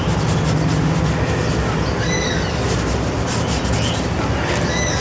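Cloth rag rubbing wet polyurethane into a crack around a knot in a pine leg: faint, soft wiping strokes that work the finish into the crevices. Two faint short high chirps, about two seconds in and near the end.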